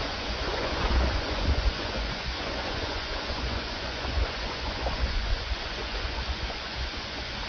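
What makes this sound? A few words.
waves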